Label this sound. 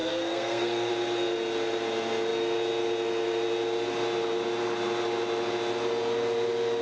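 small engine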